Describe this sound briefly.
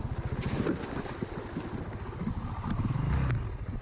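Honda CRF450RL's single-cylinder four-stroke engine running at low revs in a creek crossing, with water splashing as the bike goes over into the creek.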